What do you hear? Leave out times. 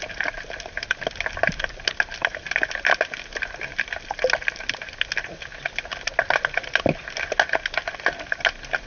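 Underwater crackling heard through the camera's housing: a dense, irregular stream of sharp clicks and pops.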